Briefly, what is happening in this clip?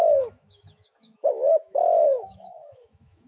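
Spotted dove (tekukur) cooing.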